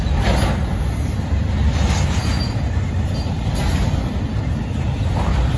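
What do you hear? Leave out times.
Union Pacific double-stack intermodal freight train rolling past close by: a steady deep rumble of the cars.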